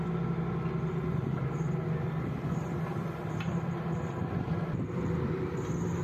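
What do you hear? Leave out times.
Diesel engine of a Daewoo wheeled excavator running steadily under load as it works its hydraulic boom and bucket, digging and dumping soil.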